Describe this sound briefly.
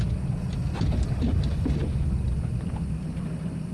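Hollow knocks and thumps on a fishing boat's deck as a person moves about and handles gear.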